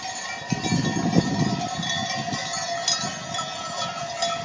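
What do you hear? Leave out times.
Many sheep bells clanking and ringing irregularly as a flock of sheep walks past.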